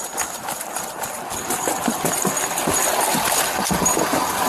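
Quick footsteps on pavement mixed with the knocking and rubbing of a chest-worn body camera jostling against clothing and gear, a rapid irregular clatter that grows louder about two seconds in.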